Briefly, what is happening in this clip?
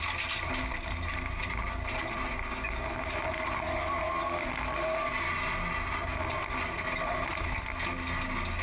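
Rally car's engine running under load with road and tyre noise, heard from inside the cockpit.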